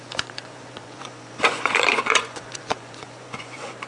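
Plastic makeup tubes and pencils clicking and clattering against each other as they are handled in a small cardboard box, with a burst of rattling about two seconds in and a few single clicks around it.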